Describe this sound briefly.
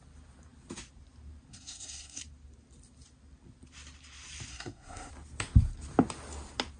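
Plastic rustling and crinkling as items are handled and slid over a bubble-wrap-covered table.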